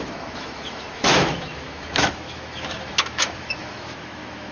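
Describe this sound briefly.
Construction-site noise.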